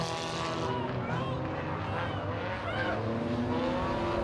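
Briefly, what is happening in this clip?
Engines of several compact dirt-track race cars revving as they race around the oval, their pitch rising and falling continuously.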